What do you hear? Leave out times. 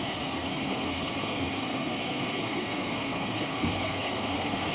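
Small steam launch letting off steam.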